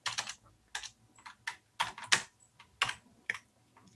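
Computer keyboard being typed on: about a dozen faint single keystrokes, irregularly spaced.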